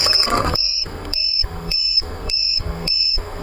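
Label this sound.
buzzer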